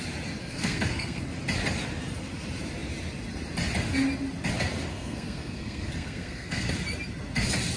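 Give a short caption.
CSX freight train of autorack cars rolling past: a steady low rumble of steel wheels on rail.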